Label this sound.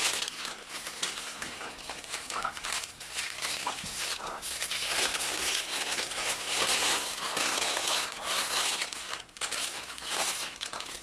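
paper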